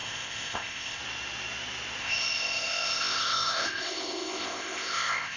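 SawStop table saw running, with its blade cutting through a scrap piece of wood from about two seconds in until a little past five seconds. The cut is louder than the free-running saw and carries a whine. It is a shallow test cut made to check the blade-height setting.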